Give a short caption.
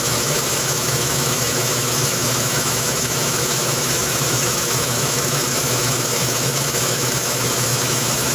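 Old top-loading washing machine running empty, with a stream of water pouring into the tub: the steady rush and splash of falling water over a constant mechanical hum.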